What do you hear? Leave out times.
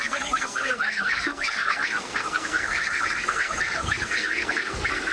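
A flock of young white domestic geese calling.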